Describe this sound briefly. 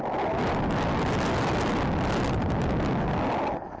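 Wind buffeting a wearable camera's microphone, loud and gusty.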